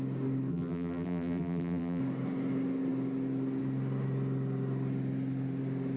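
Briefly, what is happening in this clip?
Twin piston engines and propellers of a Cessna 402 running steadily at full takeoff power, heard inside the cabin: a loud, even drone through the takeoff roll and climb-out.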